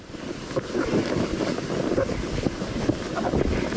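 Sled sliding downhill over snow, a rough scraping hiss, with wind buffeting the microphone. It grows louder over the first second.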